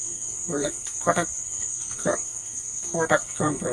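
Steady high-pitched drone of insects, unbroken throughout. Short spoken phrases from a man's voice come in over it about half a second in and again near the end.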